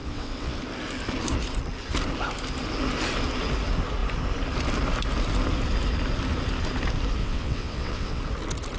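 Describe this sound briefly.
Wind buffeting the on-bike camera's microphone as a YT mountain bike rolls fast down a dirt trail, with tyre noise and short rattles of the bike over bumps.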